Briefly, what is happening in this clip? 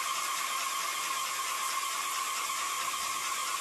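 Pneumatic spray gun spraying primer.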